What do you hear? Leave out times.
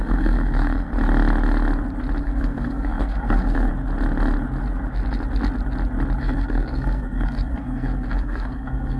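ATV engine running while the machine rides along a dirt trail, its note rising and falling a little with the throttle over a steady low rumble.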